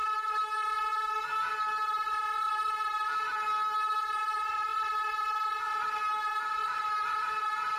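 Several gyaling, Tibetan double-reed oboes, played together in long, loud held notes, changing note about every two seconds.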